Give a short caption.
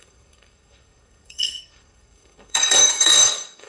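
Teaspoon scooping loose dry tea leaves from a plastic bag toward a glass teapot.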